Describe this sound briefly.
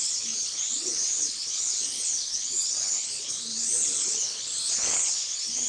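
Several 1/32-scale Eurosport slot cars racing together, their small electric motors giving off overlapping high-pitched whines.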